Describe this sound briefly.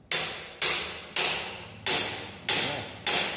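Repeated sharp, ringing knocks, like hammer blows.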